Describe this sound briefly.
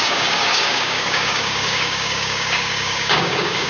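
Crane engine running steadily.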